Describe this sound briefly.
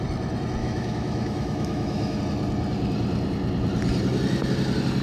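Sound kit in a Kyosho Blizzard SR RC snowcat playing a steady simulated engine sound through its speaker while the model drives.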